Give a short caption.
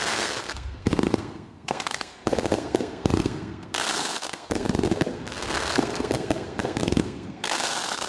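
Vuurwerkmania Tournament Box fireworks cake firing shot after shot.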